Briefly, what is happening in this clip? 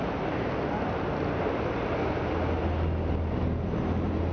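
Steady motor-vehicle engine and road noise.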